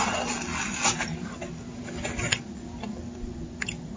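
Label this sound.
chewing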